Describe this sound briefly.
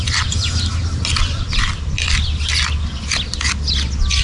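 Metal spoon clicking and scraping against a plate in short, irregular strokes while mixing breading, over a steady low rumble.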